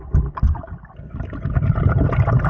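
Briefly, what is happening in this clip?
Underwater breathing through the regulator of a Blu3 Nemo hookah dive system.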